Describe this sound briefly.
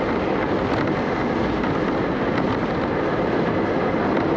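KiHa 31 diesel railcar running along the line, heard from inside the passenger cabin: a steady mix of engine and wheels on the rails.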